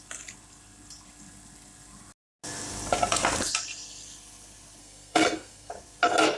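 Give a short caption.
Cooking in a metal pan.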